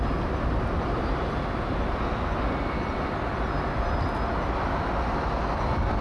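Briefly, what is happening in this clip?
Steady outdoor harbour and shipyard background noise: a low rumble that rises and falls a little, with a faint steady machinery hum and a few faint short high tones.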